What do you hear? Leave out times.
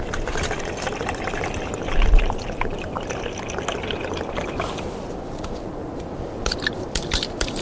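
Small camp-cooking gear being handled: scattered clicks and clinks.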